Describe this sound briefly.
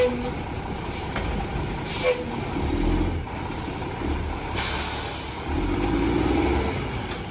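Mack MR front-loader garbage truck's diesel engine revving hard and dropping back, the way a front loader revs to drive its hydraulics for lifting and packing.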